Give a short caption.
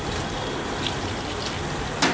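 Chicken pakoras deep-frying in hot oil in a metal kadai: a steady sizzle of bubbling oil, with a few sharp clicks as a perforated metal ladle stirs and knocks against the pan.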